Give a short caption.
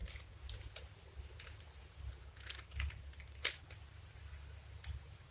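Plastic 3x3 Rubik's cube being turned by hand: irregular runs of clicking and clacking as its layers are rotated.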